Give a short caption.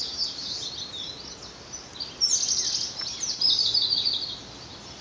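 A chorus of small birds chirping and singing, several at once, in quick, high, overlapping calls that come in clusters with short gaps.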